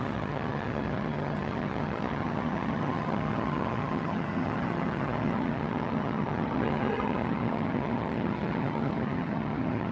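Distant city traffic hum with a tram running along the street below, heard from high up. About six and a half seconds in comes a short horn-like toot.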